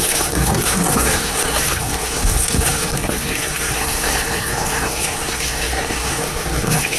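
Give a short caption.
Water trickling and splashing softly as a netted fish is brought over the side of a small aluminium boat.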